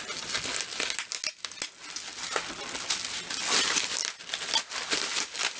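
Bubble wrap crinkling and crackling as it is handled and pulled open, with irregular sharp clicks and the cardboard mailer being handled.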